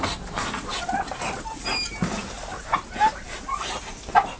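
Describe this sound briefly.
A mixed flock of poultry, turkeys, muscovy ducks and hens, making scattered short clucks and calls, with sharp clicks in between.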